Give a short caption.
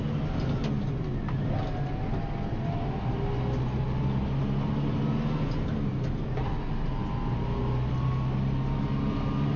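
Kubota M7060 tractor's diesel engine running steadily as it drives, with a fainter whine that glides up and down in pitch.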